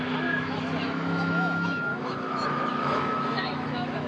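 Monster truck's supercharged V8 engine running steadily, its note changing about halfway through, with people talking nearby over it.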